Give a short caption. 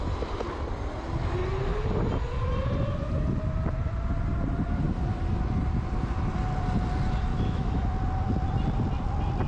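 Electric motor of an e-bike or electric skateboard whining as it speeds up, holding a steady pitch while cruising.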